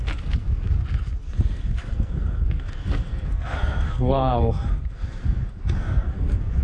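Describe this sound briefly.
Wind buffeting the microphone of a camera mounted on a mountain bike in motion, a steady low rumble, with frequent clicks and rattles from the bike over a rough trail.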